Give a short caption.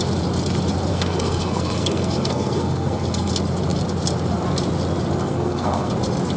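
Gas burner running steadily under a large aluminium pot of freshwater crabs, with faint scattered crackling from the crabs cooking in the hot pot.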